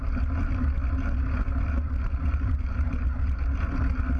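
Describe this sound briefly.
Steady low rumble of a mountain bike rolling over a gravel dirt track, heard through a camera mounted by the wheel: knobby tyre noise and frame vibration.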